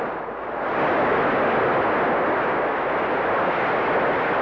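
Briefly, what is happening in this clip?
Steady roar of rushing white water from a waterfall, swelling and easing a few times.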